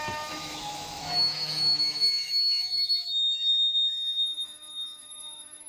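Passenger train's horn sounding a chord, cutting off just under a second in with a short dip in pitch. Then a loud, high-pitched squeal from the train's steel wheels on the rails for about three seconds as it rolls slowly, fading towards the end.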